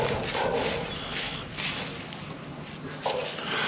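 Dry leaf and wood-chip mulch crunching and rustling in a few short scuffs as a fertilizer spike is handled and pressed into the ground by hand.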